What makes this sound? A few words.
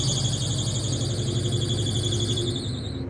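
car warning buzzer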